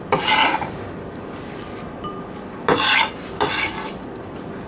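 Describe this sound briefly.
Kitchen knife cutting on a wooden cutting board: about a dozen separate, irregularly spaced knocks as wild chives are sliced.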